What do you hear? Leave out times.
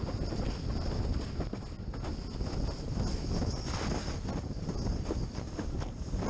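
Wind buffeting the microphone over a steady rush and slap of choppy water under a windsurf board sailing at speed.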